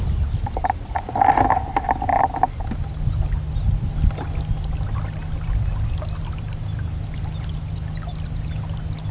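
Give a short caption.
Water washing against a fishing kayak as it moves over calm water, with birds chirping.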